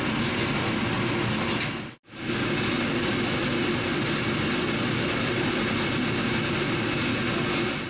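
Steady background hum and hiss, heavier in the low end, cutting out briefly about two seconds in and again near the end.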